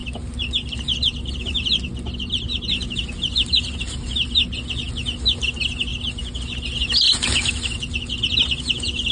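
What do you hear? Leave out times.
A brood of baby chicks peeping constantly, many short high chirps overlapping.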